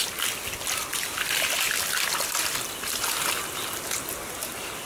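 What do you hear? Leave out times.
Hands squelching and slapping through shallow wet mud while groping for fish.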